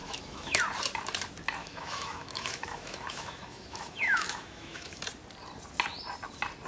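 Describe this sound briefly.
Carp head being cut on a boti blade: irregular short clicks and scrapes as the blade goes through it. About four short high calls, each falling in pitch, come through at intervals.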